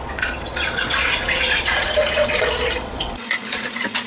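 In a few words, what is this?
pouring water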